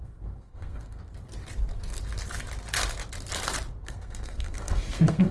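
Plastic trading-card pack wrapper crinkling and tearing as a pack of Donruss basketball cards is ripped open. The rustling is loudest about three seconds in.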